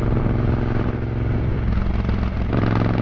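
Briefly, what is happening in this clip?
Triumph Scrambler 900's parallel-twin engine breathing through a ZARD aftermarket exhaust, running steadily at highway cruising speed.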